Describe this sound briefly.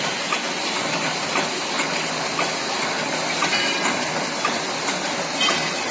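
Welded wire mesh roll machine running: a steady mechanical clatter with regularly repeating knocks and clicks from its wire feed and welding strokes as the mesh is made and wound onto a roll.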